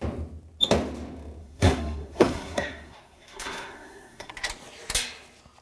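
Hinged top panel of a top-load washer being lifted open: a string of clunks and rattles over a low rumble, then fainter handling sounds as it is propped up with a strap.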